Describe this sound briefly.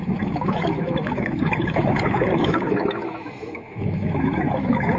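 A scuba diver's regulator exhaust bubbling underwater as the diver breathes out: two long bubbling bursts.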